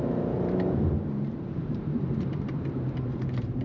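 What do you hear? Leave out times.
BMW M2 G87 twin-turbo straight-six on the stock exhaust, driven on the road.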